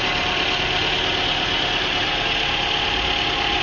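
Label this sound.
car engine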